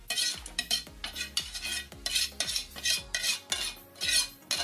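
Spatula scraping and clanking against a metal wok in quick repeated strokes, pushing sautéed meat out into a pot of broth.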